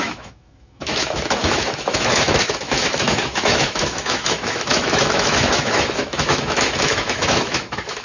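Paper takeout bags and a sandwich wrapper rustling and crinkling as they are handled and opened, with a short pause about half a second in.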